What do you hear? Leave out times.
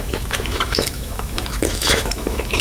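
Close-miked chewing of spicy tteokbokki, chewy rice cakes in a cheesy red sauce, with dense wet mouth clicks and smacks.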